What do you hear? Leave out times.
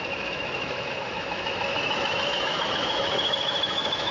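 A diesel-hauled passenger train of coaches runs into the station and past, its engine running under a long high squeal from the train's running gear.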